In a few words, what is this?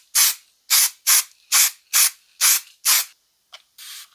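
spray can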